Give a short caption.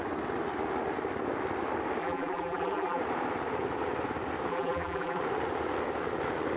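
CH-47 Chinook tandem-rotor helicopters running, one hovering close by.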